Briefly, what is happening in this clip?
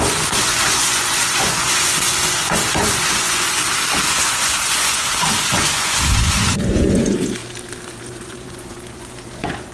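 Fried rice sizzling in a nonstick skillet while a metal spoon stirs it, scraping and clicking against the pan.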